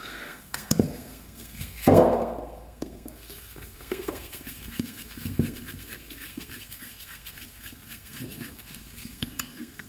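A dog panting in a steady rhythm, with one loud breathy huff about one and a half seconds in.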